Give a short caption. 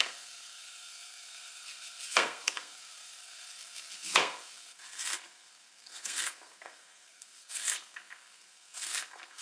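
Chopped onion sizzling in an enamel pot on a gas hob while a wooden spatula stirs it.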